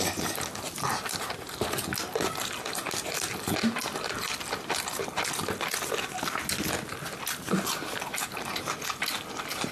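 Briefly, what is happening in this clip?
Close-miked eating by hand: chewing and mouth clicks from two people eating rice and chicken curry, with the soft crackle of fingers mixing rice. It comes as a dense, irregular stream of small sharp clicks.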